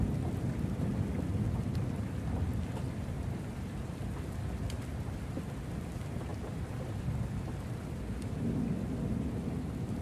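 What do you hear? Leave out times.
Heavy rain falling steadily, with rolling thunder rumbling underneath.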